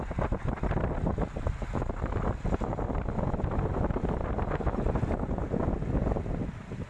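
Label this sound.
vehicle horn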